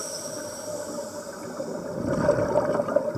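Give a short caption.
Scuba regulator breathing heard underwater.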